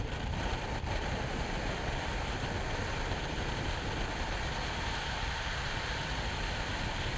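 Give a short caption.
Loud, steady rush of freefall wind over a helmet-mounted camera's microphone.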